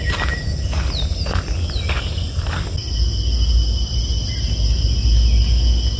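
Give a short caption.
Plantation forest ambience: insects droning steadily at a high pitch.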